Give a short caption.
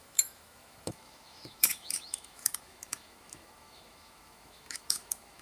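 Irregular sharp metallic clicks and clinks of a steel spanner and brass fittings being handled while a vintage blow torch's valve nut is fitted and tightened.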